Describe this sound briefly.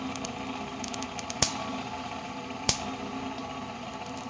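Homemade Van de Graaff generator running.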